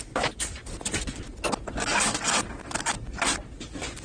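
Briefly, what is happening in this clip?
A plastic motorcycle windscreen, held by two T25 Torx bolts, being unbolted and lifted off by hand: scattered light clicks, taps and rustles.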